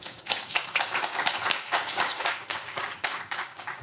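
Audience applauding, a dense patter of hand claps that tails off near the end.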